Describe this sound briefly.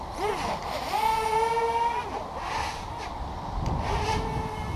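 Racing quadcopter's brushless motors and propellers whining in flight, the pitch rising and falling as the throttle changes, over low wind rumble on the microphone.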